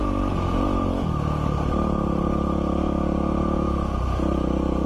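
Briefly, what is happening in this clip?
Yamaha WR450F four-stroke single-cylinder dirt bike engine under way on a trail ride, its revs climbing and dropping back over and over as the throttle is worked.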